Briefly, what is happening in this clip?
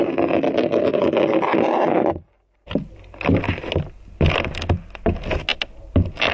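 A glass marble rolling across wooden floorboards, heard through the wood by a contact microphone.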